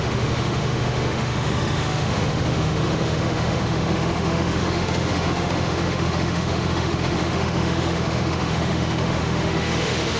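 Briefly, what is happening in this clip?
Heavy truck's diesel engine running steadily under load, heard from inside the cab, with road and tyre noise on a wet road.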